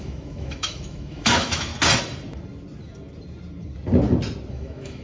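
Two sharp metal clanks about half a second apart, then a duller, lower knock a couple of seconds later: a steel barbell knocking against the hooks of a bench-press rack.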